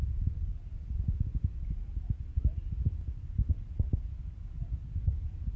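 Wind buffeting a phone's microphone: a steady low rumble broken by irregular thumps.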